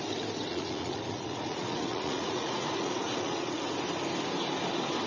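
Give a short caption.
XY-TQ-G semiautomatic maxi-roll slitting and rewinding machine running, paper web feeding through its rollers: a steady mechanical din with a high whine.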